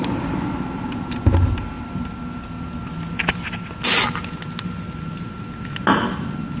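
A short, loud hiss of aerosol nonstick cooking spray just past halfway, and a second, briefer hiss near the end, over faint crinkling of a plastic bag, with a low thud about a second in.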